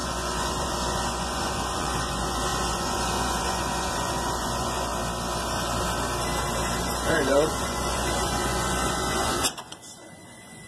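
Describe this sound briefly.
Carrier rooftop AC unit's compressor running with its condenser fans disconnected, a steady mechanical drone as head pressure climbs toward the fan cycle switch's closing point.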